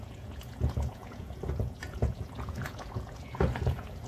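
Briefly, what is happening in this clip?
A ladle stirring a pot of chunky tomato chicken stew with potatoes: the thick sauce sloshing, with irregular soft knocks and scrapes of the ladle against the pot.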